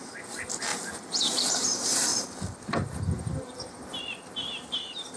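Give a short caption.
Scattered light knocks and scrapes as an oxalic acid vaporizer is fitted into a beehive's entrance.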